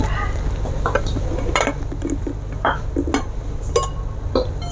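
Enamel mug and its metal lid clinking as they are handled, about six sharp clinks with short ringing, the loudest nearly two seconds in. A steady low hum sits underneath.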